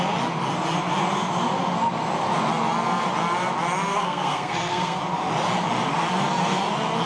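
Several 1/5-scale HPI Baja RC buggies racing, their small two-stroke petrol engines revving up and down and overlapping in a continuous high-pitched whine.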